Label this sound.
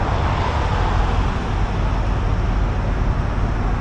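traffic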